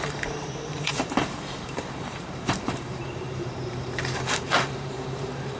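Wooden beehive box being worked open by hand, its frames knocked and shifted: a few sharp clicks and scrapes, the loudest about half a second in and a small cluster near the end. A low steady hum runs underneath.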